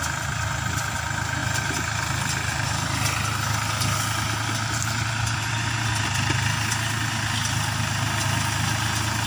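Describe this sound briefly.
New Holland 4710 tractor's three-cylinder diesel engine running steadily under load as it pulls a PTO-driven round baler, the baler's mechanism adding a steady higher whine.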